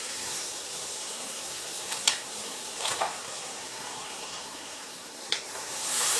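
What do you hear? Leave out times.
Raw goose pieces sizzling in hot fried spice paste as a wooden spatula stirs and turns them through the pot, with a few sharp knocks along the way. This is the raw meat just added to the cooked-down masala.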